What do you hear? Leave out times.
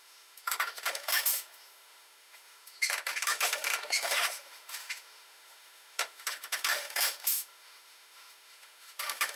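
Pneumatic blind-rivet puller setting rivets in an aluminium airframe.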